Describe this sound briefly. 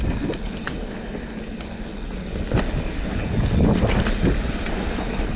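Giant Trance full-suspension mountain bike descending a dirt trail.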